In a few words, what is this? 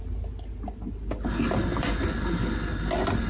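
toy washing machine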